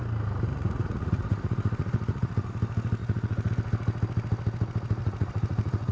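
Motorcycle engine idling with a steady, even pulse.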